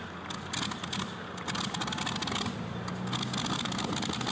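Light modified pulling tractor's engine idling after a pull, a steady low drone under a rough crackling noise.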